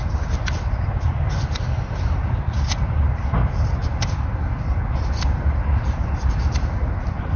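Knife blade shaving bark off a split green-wood stick: a run of short, irregular scrapes and clicks as the edge is drawn along the wood, over a low steady rumble.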